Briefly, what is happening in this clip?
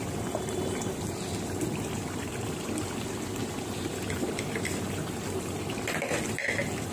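Meat curry boiling in a wide metal pot on a gas burner: a steady bubbling.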